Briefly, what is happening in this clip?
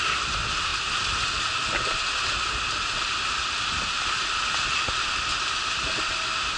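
A wheelchair rolling along a concrete station platform: a steady rushing hiss with an uneven low rumble and small knocks from the wheels.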